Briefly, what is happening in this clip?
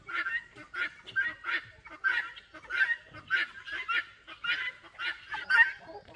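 Helmeted guineafowl calling.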